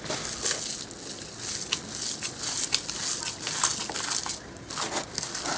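Gloved hands kneading raw minced-meat mixture in a bowl: irregular wet squishing and crinkling with small clicks, cutting off suddenly near the end.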